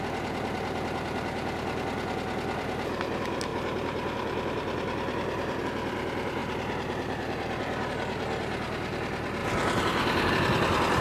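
An air-cooled flat-four engine of a Volkswagen Type 2 Kombi idling steadily with a fast, even chatter. It grows louder about nine and a half seconds in, with a few low thumps near the end.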